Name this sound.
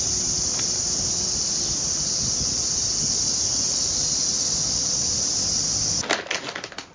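plastic packaging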